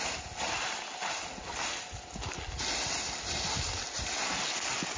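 Rake dragged through a heap of dried bean pods on concrete, in repeated rustling, scraping strokes about once a second, with light knocks from the pods and the rake.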